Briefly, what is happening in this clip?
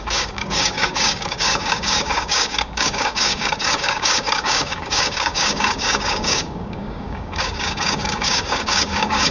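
Hook tool cutting the inside of a green-wood bowl on a pole lathe.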